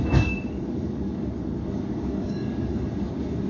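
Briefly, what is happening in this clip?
Waratah A-set train's door-closing warning.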